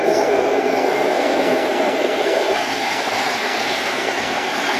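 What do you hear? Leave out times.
A passenger train hauled by an EP08 electric locomotive runs into an underground station platform, its carriages rolling past with a steady running noise.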